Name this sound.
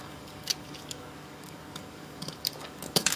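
RC car parts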